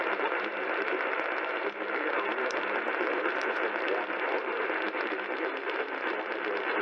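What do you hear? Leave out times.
A Kaito Voyager Pro radio's speaker giving out a weak, static-filled station.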